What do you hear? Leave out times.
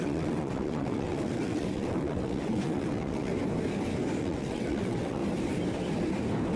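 Freight train passing close by.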